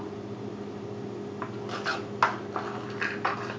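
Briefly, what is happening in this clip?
Irregular light clicks and clacks of hard plastic as a cat paws and noses into a stacked rotating treat-puzzle toy.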